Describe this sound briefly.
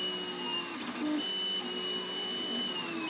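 3D printer printing: its stepper motors sing in pitched tones that hold, step and glide in pitch as the print head changes direction.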